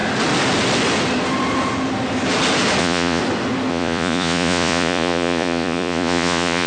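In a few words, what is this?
freight train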